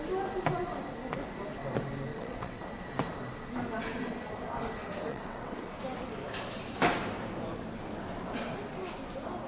Train station, Aarau, Schweiz - Trainstationminusone
At the renovated minus one level of the Aarau train station: in this very clean sourrounding several noises are audible.